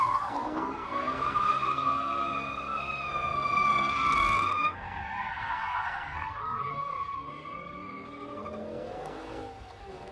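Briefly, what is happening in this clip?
BMW M5 (E60) with its V10 engine being drifted: the engine revs up and down under power while the tyres give long squeals, in several separate slides.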